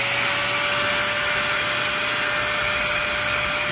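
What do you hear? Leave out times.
Handheld electric rotary engraving pen spinning up and running with a steady high whine as its fine bit grinds letters into the stainless steel blade of a Swiss Army knife.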